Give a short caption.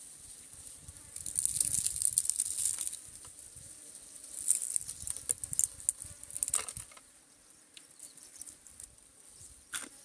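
Crunching and crackling of crisp fried dried fish being eaten and picked apart by hand.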